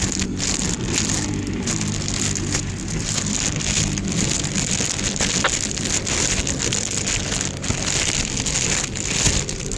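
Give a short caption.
Chicken legs frying in a hot cast iron skillet, a steady crackling sizzle, while a plastic bag of floured chicken crinkles and rustles in the cook's hands.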